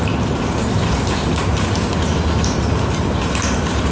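Raindrops dripping and pattering into a basement: scattered, irregular sharp drips over a steady low rumble.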